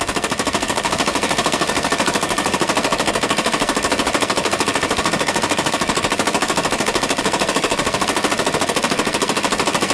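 HK21E 7.62 mm belt-fed machine gun firing one long unbroken burst of rapid, evenly spaced shots, part of 500 rounds fired without interruption to show the weapon's reliable operation.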